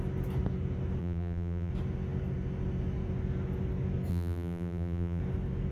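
Interior of a Class 166 diesel multiple unit under way: the steady drone of its underfloor diesel engine and running gear, with a few sharp knocks from the wheels on the track, the loudest near the end.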